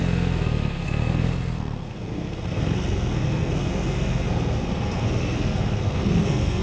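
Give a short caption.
Classic racing motorcycle engine running hard at race speed, the revs climbing and dropping through gear changes.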